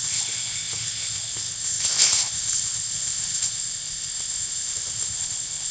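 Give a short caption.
Macaques moving about in dry leaf litter: scattered light rustles and ticks.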